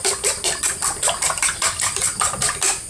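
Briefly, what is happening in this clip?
A fork beating eggs in a bowl.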